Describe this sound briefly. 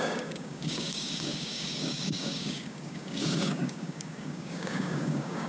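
A fly reel's ratchet buzzing in several spells while a hooked carp is played.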